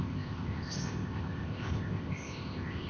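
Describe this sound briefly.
Small birds chirping: many short, high, quick chirps scattered throughout, over a steady low hum.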